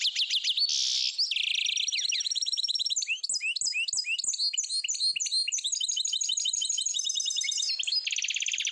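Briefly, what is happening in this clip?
Agate canary singing in high-pitched phrases of rapid trills and rolls, broken by short pauses.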